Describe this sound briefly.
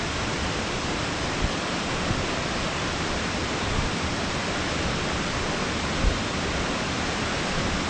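Steady rushing hiss of Taughannock Creek running low and shallow over its shale bed and a low weir, with occasional low thumps.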